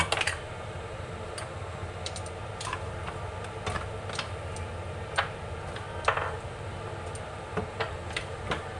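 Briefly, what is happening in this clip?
Green mussel shells clattering against each other and the frying pan as they are stirred with a wooden spatula: irregular clicks and clacks with a few louder knocks, over a steady low hum.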